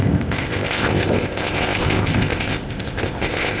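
Small plastic sachet crinkling as it is squeezed and shaken to pour out dry Orbeez water-bead granules, with many faint, irregular ticks.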